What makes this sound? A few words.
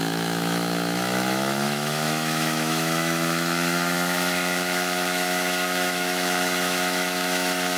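model airplane engine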